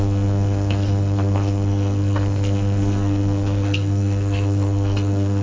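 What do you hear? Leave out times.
Steady low hum with a ladder of higher overtones, unwanted background noise that spoils the recording.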